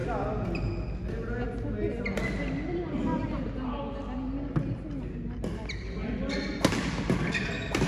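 Badminton rackets striking a shuttlecock in a doubles rally, sharp cracks that ring in a large hall, the loudest near the end, with short shoe squeaks on the court floor.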